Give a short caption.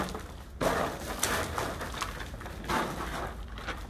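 Irregular crunching footsteps on loose broken concrete and brick rubble as someone climbs a debris-strewn concrete stairway, the steps scuffing and grinding grit.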